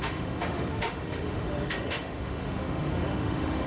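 Busy market ambience: a steady low hubbub of the crowd and stalls, with scattered sharp clinks and knocks from things being handled on hard surfaces.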